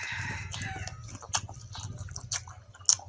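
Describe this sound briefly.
Close-up eating sounds: chewing noodles and beef, with small wet clicks and crackles throughout.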